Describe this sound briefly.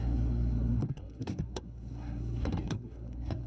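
A car's engine idling with a steady low hum, while hard plastic equipment cases are knocked and shifted in the car's cargo area: a handful of sharp clunks and clicks.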